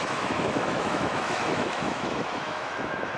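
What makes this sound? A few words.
jet airliner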